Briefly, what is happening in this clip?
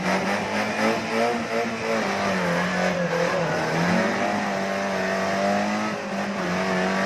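Off-road 4x4's engine revved hard and held at high revs under load as it climbs out of a muddy ditch.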